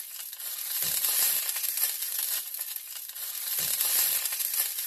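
A steady crackling, sizzling hiss with a soft low thump about every three seconds.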